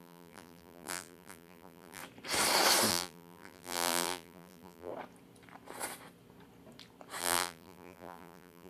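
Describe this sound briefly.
Close-miked eating: chewing with small wet mouth clicks.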